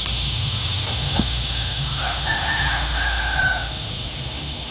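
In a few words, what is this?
rooster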